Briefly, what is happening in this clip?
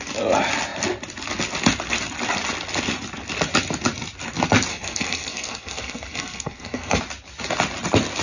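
Grey plastic mailer wrapping and brown packing tape crinkling and tearing as a parcel is picked open by hand, with irregular sharp snaps scattered through.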